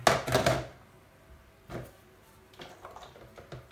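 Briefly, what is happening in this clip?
Plastic food processor bowl being handled, knocked and scraped out with a spatula into a mesh sieve.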